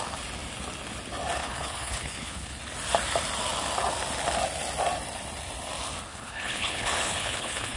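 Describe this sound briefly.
Seasoned steak sizzling steadily in a frying pan over a small wood stove.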